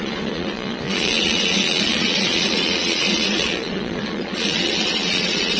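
Small plastic hobby DC gear motor spinning a wheel, a steady gearbox hum with a higher whir that comes in about a second in, dips briefly around four seconds, and returns. The whir rising and falling is the motor's speed changing as the joystick is moved.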